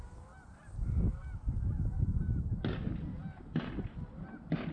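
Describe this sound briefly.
A flock of Canada geese honking, many overlapping calls at a distance, over a low rumble of wind on the microphone.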